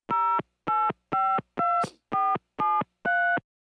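Seven touch-tone (DTMF) telephone keypad tones dialed in quick succession, about two a second. Each is a short beep of two pitches sounding together, and the pair changes from key to key.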